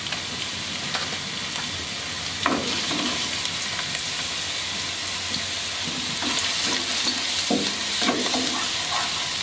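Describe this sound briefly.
Minced garlic sizzling in hot oil in a non-stick pan.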